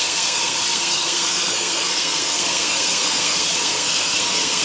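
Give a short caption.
Vertical band sawmill blade running and ripping lengthwise through a large squared beam of joar hardwood, a steady hissing cutting noise.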